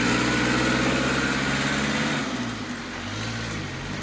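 Tofaş Doğan SLX's four-cylinder engine running at steady revs as the car drives along, then about halfway through the engine note dropping, rising and dropping again as the car slows and manoeuvres at low speed.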